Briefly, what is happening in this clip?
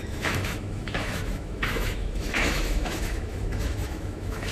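Footsteps scuffing and scraping on gritty concrete stairs, an uneven run of short steps in a small echoing stairwell, with a low rumble of handling noise underneath.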